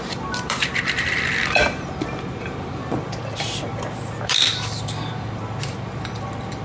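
Kitchen handling sounds: a metal spoon clinking against small plastic containers while screw-top lids are opened and set down on a stone countertop. There is a run of small clicks early on and two sharp knocks, about one and a half seconds in and about four and a half seconds in.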